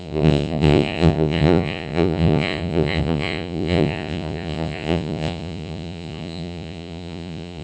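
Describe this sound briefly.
Rail-mounted bobsled (alpine coaster sled) running along its steel tube rails, its wheels giving a rapid rattling clatter.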